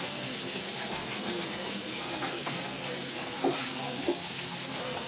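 Beef steaks and shimeji mushrooms sizzling on a hot teppanyaki griddle: a steady, even frying hiss, with two brief louder blips a little past the middle.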